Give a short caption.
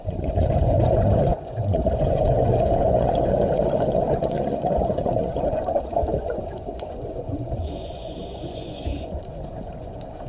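Scuba diver breathing through a regulator underwater.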